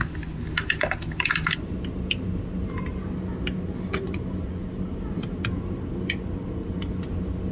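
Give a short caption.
Small spoon clicking and scraping in a jar of burger sauce as the sauce is dolloped onto toasted burger buns.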